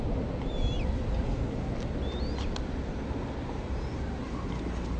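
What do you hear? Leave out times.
A steady low rumble that slowly fades, with several short bird chirps and a few faint clicks over it.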